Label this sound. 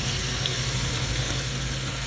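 frying food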